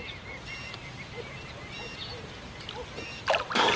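A person coming up out of the water with a sudden loud splash about three and a half seconds in, after a few seconds of faint sound with small bird chirps.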